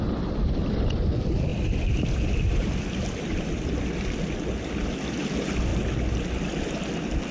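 Running water of a small creek, a steady rushing noise, with a low rumble of wind on the microphone and a single sharp click about half a second in.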